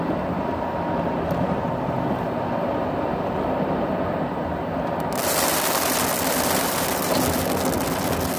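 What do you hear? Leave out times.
A moving car heard from inside the cabin.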